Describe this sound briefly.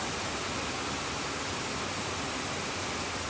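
Heavy rain pouring steadily on a tin roof, a dense, even hiss.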